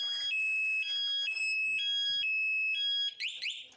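Bohante remote motorcycle alarm siren sounding, set off by switching on the ignition while the alarm is armed. It is very loud and alternates between a higher and a lower tone about every half second. Then it breaks into a quick rising-and-falling sweep and cuts off near the end.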